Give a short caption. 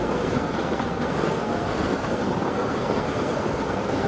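Honda NC700X motorcycle cruising at highway speed: steady wind rush over a bike-mounted camera's microphone, with engine and road noise underneath.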